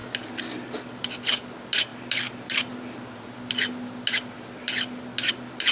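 Hand file stroked across the steel tip of a lathe dead center in short, sharp strokes, about two to three a second with a brief pause midway. This is a file test of case hardening, with the file cutting the steel bright.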